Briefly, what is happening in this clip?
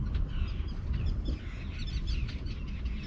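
Birds chirping in quick short calls over a steady low rumble.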